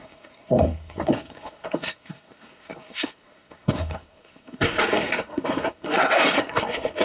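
Cardboard packaging being handled and opened. Two dull thumps as the box is set on the table, about a second in and about four seconds in, then scraping and rustling of cardboard as the box is opened.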